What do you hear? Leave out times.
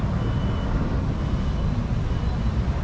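City road traffic: cars and scooters running past.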